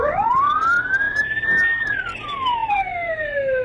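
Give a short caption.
Emergency-vehicle siren in a slow wail: the tone climbs to a high pitch, holds briefly.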